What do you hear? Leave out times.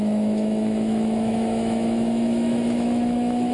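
Honda Civic EK4's four-cylinder engine, heard from inside the cabin while it is driven hard on track.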